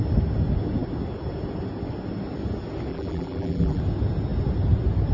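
Steady low rumbling noise, strongest in the bass, with no distinct knocks or tones.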